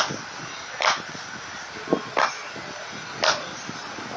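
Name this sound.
pop-it toy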